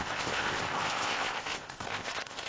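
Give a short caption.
Clear plastic packaging bag crinkling and rustling as small cardboard firework boxes are handled inside it.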